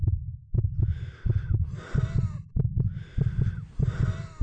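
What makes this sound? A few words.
heartbeat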